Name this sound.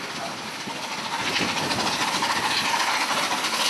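steam train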